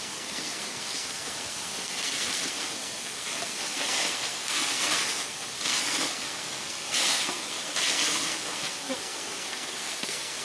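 Dry fallen leaves rustling and crunching in about six short bursts, as of steps through leaf litter, over a steady outdoor hiss.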